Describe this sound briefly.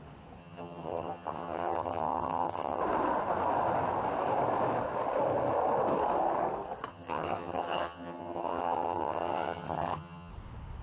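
Skateboard wheels rolling over rough ground in several long runs, broken by a few sharp clacks of the board: pops and landings of tricks.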